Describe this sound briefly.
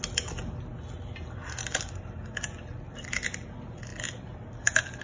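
Crispy fried pork skin crunching as it is bitten and chewed.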